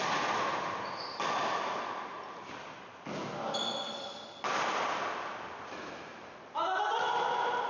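Badminton rackets striking the shuttlecock in a doubles rally: four sharp smacks a second or two apart, each echoing in a large hall. A player shouts near the end.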